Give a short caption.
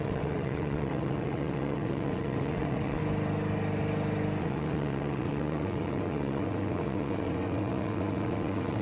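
One motor driving a 3-in-1 chaff cutter and atta chakki (flour mill), running with a steady hum and clatter.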